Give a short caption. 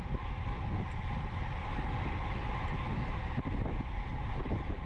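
Steady rush of wind on the microphone of a road bike ridden at speed, with the hum of its tyres on asphalt underneath.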